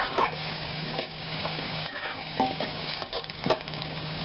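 Vegetables frying in a metal wok with a steady sizzle, a metal spatula scraping and clacking against the pan several times as they are stirred.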